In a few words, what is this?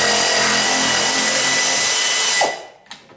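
air ratchet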